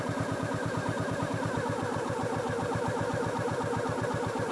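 Royal Enfield Meteor 350's single-cylinder engine idling with a steady, even beat, in which the rider hears a slight knocking.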